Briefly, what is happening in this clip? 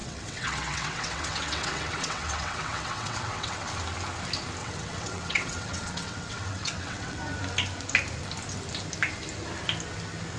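Vegetable patties shallow-frying in hot oil in a pan.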